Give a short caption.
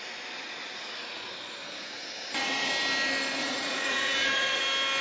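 Plunge router running on a guide rail, cutting a rebate in a wooden board.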